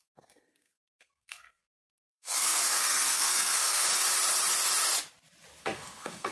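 Bosch cordless drill/driver running steadily for a little under three seconds, driving a screw through the metal bracket that clamps the handle to a wooden broom head, then stopping. A few light clicks and knocks of handling come before and after it.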